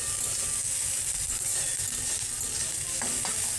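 Chopped onion, green chilli, garlic and ginger sizzling in hot oil in a metal kadai, stirred with a spatula that clicks and scrapes against the pan. A few louder knocks come a little past two and a half seconds in.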